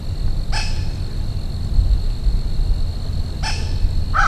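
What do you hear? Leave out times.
A bird calls in the woods.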